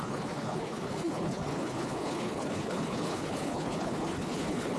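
Steady rushing noise.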